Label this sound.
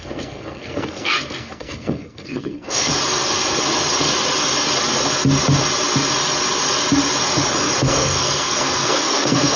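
water tap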